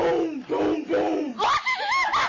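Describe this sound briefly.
Several young people shouting and laughing loudly together.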